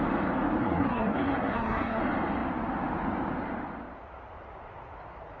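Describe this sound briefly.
Jet engines of a Boeing 777-200ER at take-off power as it climbs away: a loud, steady rush with a tone that slides slowly lower.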